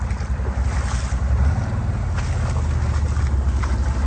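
ATV engine running steadily, with wind noise on the microphone.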